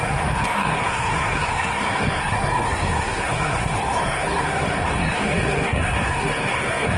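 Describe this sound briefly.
Airbus A320-216's CFM56 jet engines running at taxi power: a steady whine over a low rumble.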